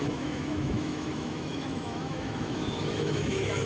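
Road traffic: a steady low rumble of passing vehicles.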